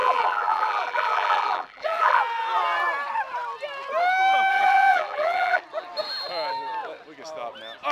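Spectators yelling and screaming encouragement in high, overlapping voices, with one long held yell about three and a half seconds in.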